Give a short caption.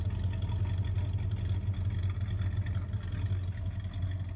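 1965 Pontiac GTO's 389 V8 idling steadily.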